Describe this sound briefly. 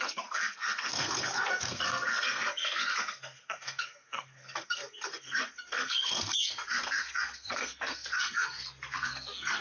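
Indian ringneck parakeets chattering in their cage: a busy, continuous run of short, choppy calls.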